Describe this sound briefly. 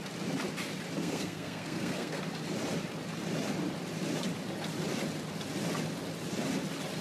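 Packaging-line machinery running.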